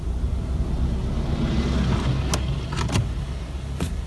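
A low car hum that swells towards the middle and fades again, with a few sharp clicks in the last second and a half.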